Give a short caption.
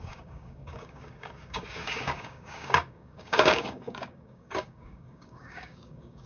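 Crinkling and rustling of carded toy blister packs being handled, with scattered clicks.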